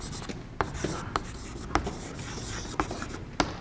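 Chalk writing on a chalkboard: light scratching with several sharp taps as the chalk strikes the board.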